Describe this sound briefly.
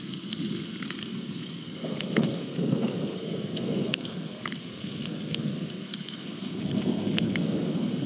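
Rain falling steadily with sharp drop clicks, under rolling thunder that swells and fades in waves. The thunder dies away for a while.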